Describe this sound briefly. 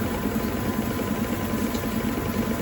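Panasonic NA-FD10X1HRM top-load washing machine in its final spin, its inverter motor and belt-driven tub spinning steadily at speed to wring water from the load.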